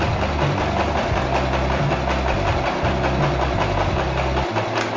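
Singer Promise electric sewing machine running and stitching, with the reverse lever held down so it sews backwards; its needle mechanism makes a rapid, even ticking.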